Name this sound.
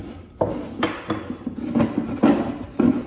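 wooden drawer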